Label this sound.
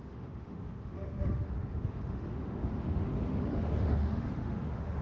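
engine noise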